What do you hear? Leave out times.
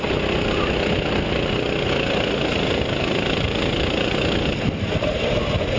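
Kart engine running hard under racing load, its pitch repeatedly rising as it accelerates and falling as the driver slows for corners.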